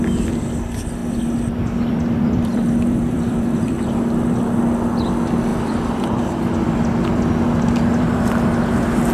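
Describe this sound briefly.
Road traffic by an intersection: a steady low hum throughout.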